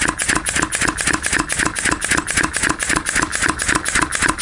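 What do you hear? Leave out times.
3D-printed V-twin compressed-air engine running, each cylinder's quick exhaust valve letting go with a sharp crack of released air.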